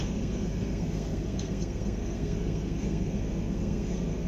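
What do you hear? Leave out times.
Excavator's diesel engine running steadily, a low hum heard from inside the operator's cab.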